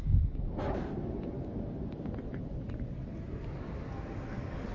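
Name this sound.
room ambience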